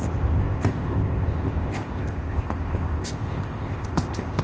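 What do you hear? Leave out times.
Tennis rally.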